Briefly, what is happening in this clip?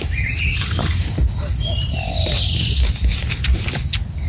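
Forest ambience.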